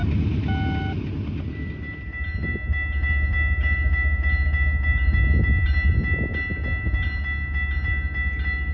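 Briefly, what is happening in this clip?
Diesel freight train rumbling as it approaches.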